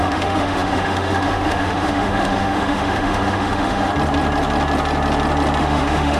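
Bernina sewing machine running steadily, zigzag-stitching fold-over elastic onto stretch swimsuit fabric; the motor winds down and stops near the end.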